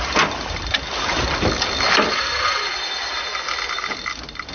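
Fishing reel ratcheting and clicking as a hooked king salmon is played on a bent rod, with a few sharp knocks in the first couple of seconds.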